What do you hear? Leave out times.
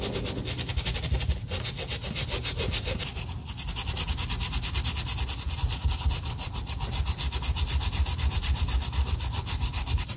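Bristle shoe brushes scrubbing foamy cleaner over a sneaker's white leather and plastic Lego-brick panels in quick, rapid strokes.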